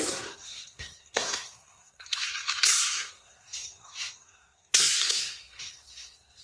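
Toy gun shots: a string of sharp bangs with hissing tails, the loudest right at the start and about four and a half seconds in, with smaller ones between.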